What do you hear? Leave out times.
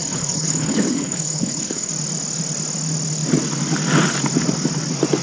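Insects chirring in one steady high tone, with a few soft knocks and rustles of handling a fish and phone in a plastic kayak.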